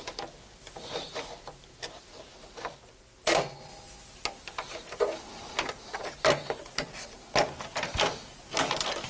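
Scattered sharp clicks and snaps as the plastic locking tabs of a microwave door's choke cover are pried loose with metal putty knives. The loudest click comes about three seconds in, and several more follow in the second half.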